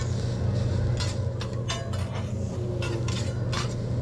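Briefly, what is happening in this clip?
Two metal spatulas scraping and clacking on a steel hibachi griddle as fried rice is chopped and tossed, a quick irregular run of scrapes and clanks, over a steady low hum.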